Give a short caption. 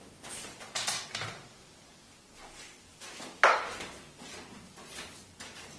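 A plastic food tub with a carry handle being picked up and handled, with footsteps, in a small tiled storeroom: a series of light clicks and knocks.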